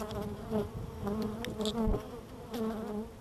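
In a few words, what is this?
honey bees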